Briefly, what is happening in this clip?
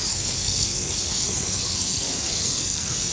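Insects chirping in a faint, regular pulse over a steady low background rumble.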